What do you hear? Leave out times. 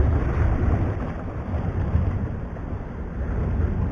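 Wind buffeting the microphone, with small waves washing against the rocks of the shore.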